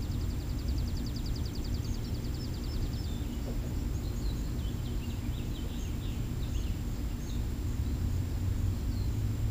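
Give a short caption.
Outdoor ambience: small birds chirping now and then.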